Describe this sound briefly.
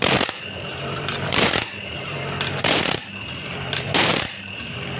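Homemade automatic band-saw-blade sharpener at work. Its electric grinding wheel whines steadily as it grinds each tooth, and the feed arm clicks regularly as it steps the blade on tooth by tooth.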